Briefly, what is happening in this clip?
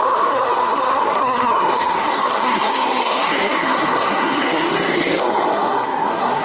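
Radio-controlled scale MAN army truck driving along the track: a steady mechanical drone with a whine.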